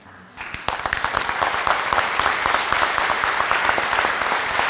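Audience applause starting about half a second in, quickly building from scattered claps to steady clapping by a large crowd.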